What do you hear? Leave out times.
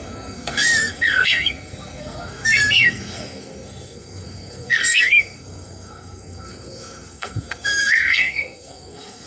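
Oriental magpie-robin (kacer) singing.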